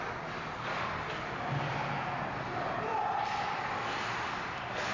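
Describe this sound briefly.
Ice hockey game sounds in an indoor rink: a steady hiss of skates on the ice, with short shouts from players and onlookers and a few sharp knocks of sticks or the puck.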